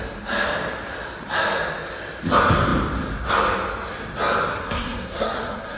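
A man breathing hard and rhythmically from exertion, a forceful breath about once a second.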